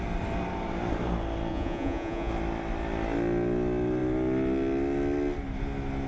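Suzuki Raider 150 Carb's single-cylinder four-stroke engine running on the road, its note climbing steadily under throttle and dropping sharply at the upshifts, about a second in and again near the end.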